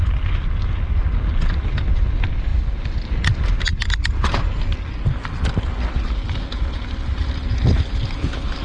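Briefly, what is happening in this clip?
Wind rumbling on the microphone while riding a bicycle, with a few scattered clicks and rattles.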